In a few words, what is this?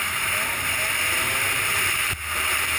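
snowmobile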